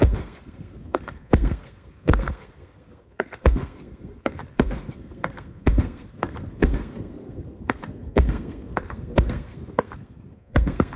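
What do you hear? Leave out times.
A 56-shot, 1.2-inch fireworks cake firing.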